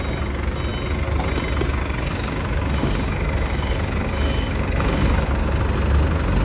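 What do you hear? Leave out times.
Heli K35 3.5-tonne forklift engine running under load.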